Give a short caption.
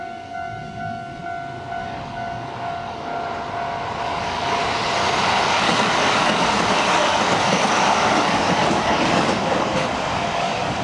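Level-crossing alarm ringing a steady, rapidly repeating tone while a Keikyu electric train passes.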